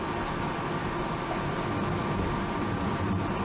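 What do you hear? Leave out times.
Water pouring from a hose and churning in a flow-through ultrasonic tank, over a steady machine hum.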